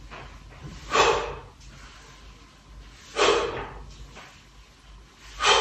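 A man's sharp exhalations, three of them about two seconds apart, as he works hard through a hip-bridge exercise.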